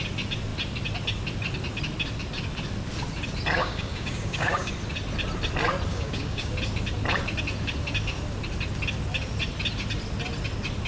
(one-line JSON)
{"title": "Atlantic Pond, Ballintemple, Cork, Ireland - After Sunset: Egret, Heron, Fox Screaming, Jogger", "date": "2020-04-25 21:20:00", "description": "Little Egrets and Herons nest on the Island. The Egrets make the strange, deep, wobbling gurgling sounds. The rhythmic call is Heron chicks in the nest.\nRecorded with a Roland R-07.", "latitude": "51.90", "longitude": "-8.43", "altitude": "3", "timezone": "Europe/Dublin"}